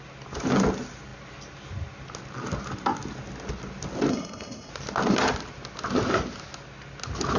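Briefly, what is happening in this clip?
Homemade BB-8 robot, a radio-controlled drive inside a ball with its head held on by magnets, moving in short spurts. There are several brief rumbles and knocks.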